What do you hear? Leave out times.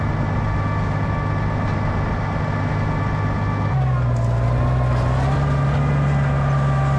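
Oliver 1650 tractor engine running steadily while pulling a wheel rake.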